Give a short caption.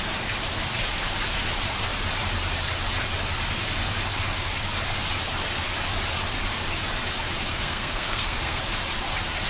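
Steady rain falling, an even continuous hiss that holds at the same level throughout.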